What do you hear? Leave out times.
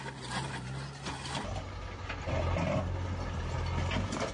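JCB 3DX backhoe loader's diesel engine running steadily while broken stone clatters in repeated bursts as the bucket digs into the rock pile and dumps loads into a tractor trolley.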